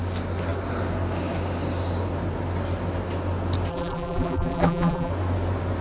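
Steady low hum under faint background noise, with a short hiss about a second in and a few faint clicks.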